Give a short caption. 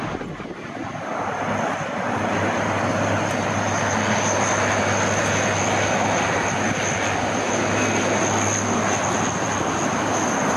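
Fast road traffic passing on a dual carriageway: cars rushing by with tyre and engine noise that swells and fades as each one goes past.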